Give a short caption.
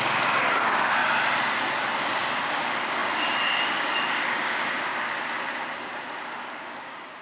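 Motorcycle engine running.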